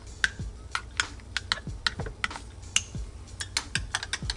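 A metal teaspoon stirring sugar into coffee, clicking against the inside of a ceramic mug and, near the end, a glass espresso cup, about four clinks a second.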